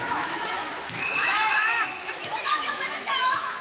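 Players' voices shouting and calling out in a large, echoing sports hall, over background chatter. There is a long, high-pitched call about a second in and a shorter one near the end.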